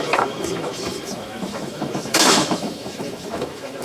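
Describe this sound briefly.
Foosball table in play.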